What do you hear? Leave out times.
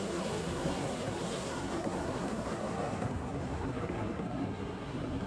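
Ocean waves breaking, a steady, unbroken wash of surf noise, with wind buffeting the microphone.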